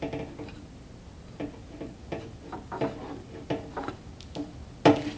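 Light, irregular clicks and taps of plastic and metal parts as a fuel pump module's flange is worked down its long guide bolts onto the lower pump assembly, with a slightly louder tap near the end.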